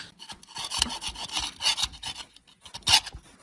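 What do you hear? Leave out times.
Flat metal scraper scraping old gasket material off the fuel pump mounting boss on the cast-iron engine block of a 1946 Willys CJ2A, in short, irregular strokes with brief pauses between them.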